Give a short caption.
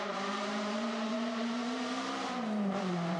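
Rally cars driving flat out on a gravel stage one after another, their engines revving hard and stepping through gear changes, the pitch rising and falling as each car passes. The sound cuts abruptly between cars.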